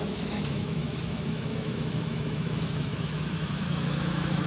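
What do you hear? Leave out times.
A motor vehicle engine running with a steady low hum.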